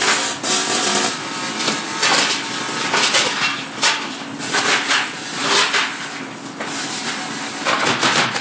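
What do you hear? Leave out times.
Metal fabrication shop noise: repeated knocks and clanks of aluminium frame parts being handled and worked, over a steady low machine hum, with a few short stretches of harsher noise.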